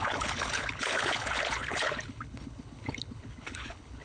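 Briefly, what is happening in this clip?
Hands and arms splashing and sloshing through shallow muddy water while groping for fish in the mud. The splashes come in irregular bursts.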